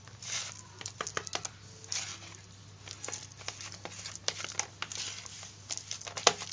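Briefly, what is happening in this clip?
A white plastic spatula stirring and scraping a moist, doughy fish-bait mix around a plastic bowl: irregular scrapes with a few sharp clicks.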